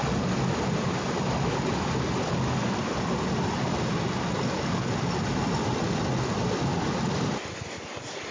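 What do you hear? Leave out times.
Coconut being scraped on a serrated coconut scraper.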